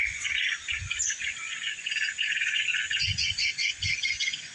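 Insects chirping in a rapid pulsing run, with bird chirps, a few higher ones near the end. A few soft low thumps come through under it.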